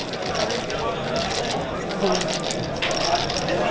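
Smarties sweets rattling out of a tube into cupped hands: a rapid, uneven run of small hard clicks, with voices chattering in the background.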